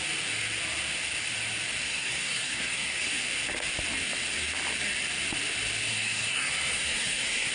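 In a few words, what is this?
water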